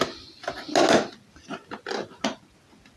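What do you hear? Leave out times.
Plastic fishing tackle boxes and a lure tray being handled and shifted: a series of sharp knocks and clatters, about four loud ones, with lighter rattles between.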